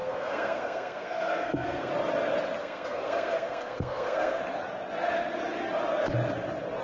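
Three darts thudding into a Unicorn bristle dartboard one at a time, a sharp click every two and a bit seconds, over a steady murmur from a large arena crowd.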